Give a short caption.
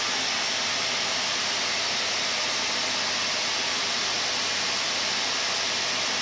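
Band sawmill running, its vertical blade ripping lengthwise through a teak log as the carriage feeds it past: a steady, loud sawing noise.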